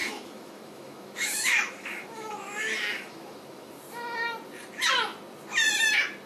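Baby squealing and babbling in short, high-pitched cries, about half a dozen of them, some with a wavering pitch.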